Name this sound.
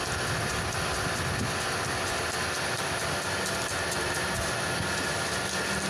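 knife cutting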